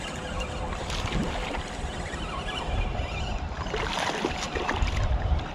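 Creek water running, with a low wind rumble on the microphone and a few faint clicks.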